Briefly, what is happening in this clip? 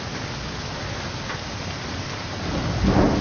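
Steady rain with two long rolls of thunder.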